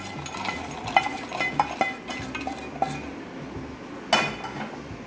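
Roasted peanuts and dried red chillies tipped from a frying pan into a stainless-steel mixer-grinder jar: a run of small clinks and taps on the metal, each ringing briefly, with one louder clatter about four seconds in.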